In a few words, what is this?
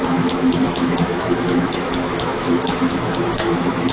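tapping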